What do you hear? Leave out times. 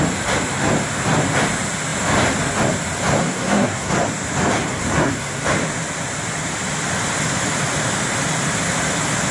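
Jet engines of two jet-powered drag cars running on the starting line, very loud.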